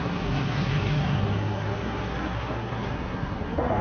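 Street traffic: a car's engine hum and tyre noise swell as it drives past, then fade. About four seconds in, the sound cuts to a different, brighter traffic noise.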